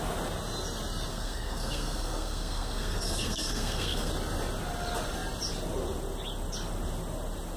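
Birds chirping: a quick cluster of short, high chirps about three seconds in, then a few fainter chirps, over steady outdoor background noise.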